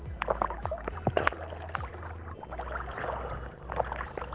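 Sea water sloshing and splashing right at the microphone as someone moves through it, with many quick bubbly plops, several rising in pitch, over a steady low rumble.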